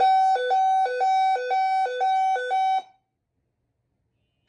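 Simplex 4100ES voice evacuation system's alert tone through a ceiling speaker: a high tone alternating with a lower one about twice a second, stopping suddenly about three seconds in. It is the lead-in to the active shooter voice message. A faint click comes near the end.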